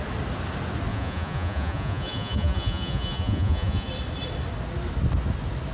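Steady distant city traffic rumble, with two low thumps, one a little under two and a half seconds in and one near the end, and a faint high-pitched chirping in the middle.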